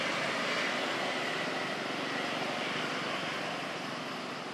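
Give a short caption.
Engine noise from a passing motor vehicle.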